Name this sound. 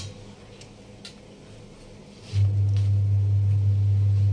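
hum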